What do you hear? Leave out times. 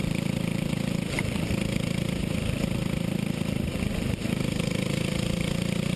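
Go-kart engine running hard, heard from on board the kart, its pitch rising and falling as the driver accelerates and lifts for the corners.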